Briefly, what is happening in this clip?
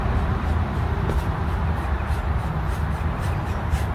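Bristle brush scrubbing oil paint into canvas, blending wet on wet.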